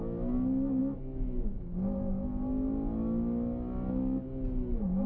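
Honda Civic Type R FN2's 2.0-litre K20 four-cylinder engine, heard from inside the cabin, accelerating through the gears. Its pitch climbs, drops at an upshift about one and a half seconds in, climbs again, and drops at a second upshift near the end.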